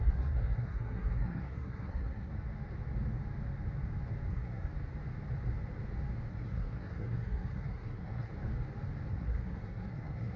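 Tram running, heard from inside the driver's cab in heavy rain: a steady low rumble with a hiss of rain and water over it.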